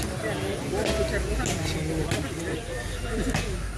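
Plastic volleyball being struck in play: four sharp smacks, the first about a second in and the last a little over a second after the third.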